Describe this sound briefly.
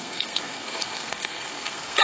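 Batter-coated moringa flower fritters sizzling and crackling as they deep-fry in hot oil in a metal kadai, with light clicks of a spatula turning them over.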